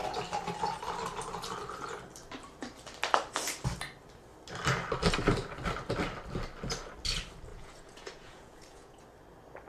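Close-up eating sounds of a person eating fufu and egusi stew by hand: wet mouth clicks and lip smacks, coming thickest in the middle and thinning out toward the end.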